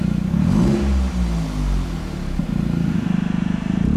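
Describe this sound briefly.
Toyota GR Yaris's turbocharged three-cylinder engine revved through a freshly fitted, not yet run-in Milltek resonated cat-back exhaust.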